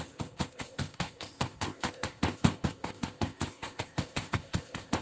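Claw hammer pounding dried eggshells in a plastic bag against a concrete surface, rapid even blows about five a second, crushing the shells down to small grit.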